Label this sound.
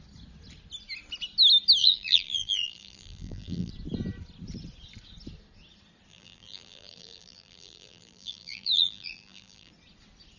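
songbird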